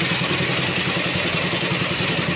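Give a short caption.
Motor-driven stainless-steel coconut milk press running steadily, a constant low hum as it presses grated coconut and discharges the pulp.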